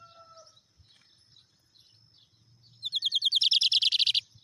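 Lined seedeater (bigodinho) singing one short, rapid trill of evenly spaced high notes, starting about three seconds in and lasting about a second and a half.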